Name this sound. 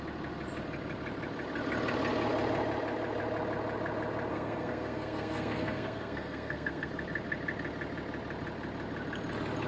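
tractor engine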